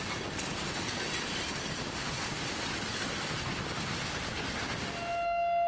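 Derailed freight cars rolling past close by, with dense, continuous clattering and grinding from their wheels and trucks. About five seconds in the train noise cuts off abruptly and a louder steady high tone takes over.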